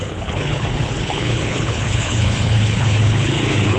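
Boots sloshing through ankle-deep flood water, over a steady low hum that comes in about half a second in and grows louder.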